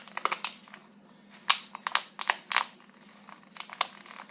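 A plastic water bottle crinkling and cloth rustling in the hands as a hair tie is stretched and wrapped around the cloth over its cut end: irregular sharp crackles in clusters, loudest around one and a half to two and a half seconds in, over a low steady hum.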